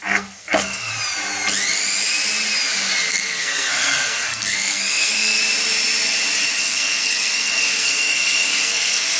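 Brushed juicer motor driven through a power drill's variable-speed trigger switch: a few clicks, then the motor whines up to speed. Its pitch falls as it slows, then it revs back up and holds a steady high whine.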